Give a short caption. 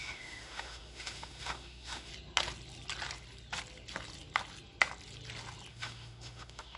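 A plastic spoon stirring a wet mixture of shredded mushroom, carrot and ice water in a plastic bowl: irregular wet clicks and squelches.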